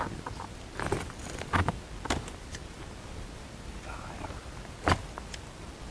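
Campfire crackling: a few sharp pops and snaps at irregular intervals, the loudest about four and a half seconds in.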